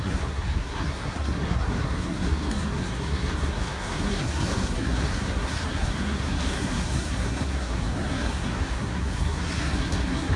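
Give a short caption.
Freight train cars rolling past.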